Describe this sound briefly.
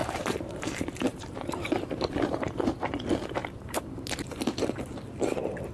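Close-miked eating of crispy fried chicken and chicken nuggets dipped in cheese sauce: crunchy bites and chewing, full of sharp crackles.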